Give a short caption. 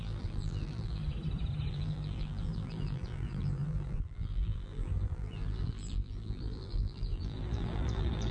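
Outdoor ambience: a steady low rumble with small birds chirping throughout.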